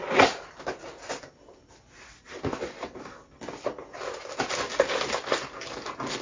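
Cardboard parts box being handled and opened: scattered taps and scrapes of the carton, then steadier rustling from about four and a half seconds in.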